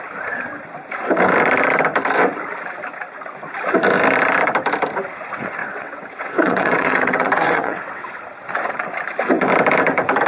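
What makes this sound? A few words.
oar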